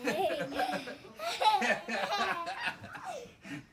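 A young girl laughing hard, in repeated bursts of high-pitched giggling.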